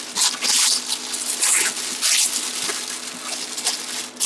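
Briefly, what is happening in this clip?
Clear plastic bag and bubble wrap crinkling and rustling in irregular spurts as a full-size football helmet is handled and unwrapped.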